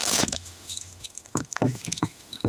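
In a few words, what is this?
plastic packaging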